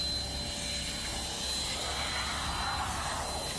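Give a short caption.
Handheld electric car-drying blower running flat out, blowing water off the car.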